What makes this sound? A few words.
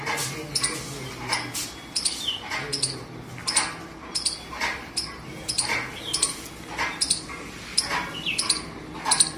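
puppy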